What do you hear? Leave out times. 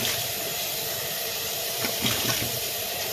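Tap water running steadily into a bathroom sink while a face is rinsed, with a few soft splashes from hands scooping water.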